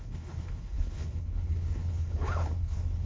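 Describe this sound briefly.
Vail Gondola One's haul rope and cabins running over the lift-tower sheaves: a steady low hum that grows louder as the tower comes closer.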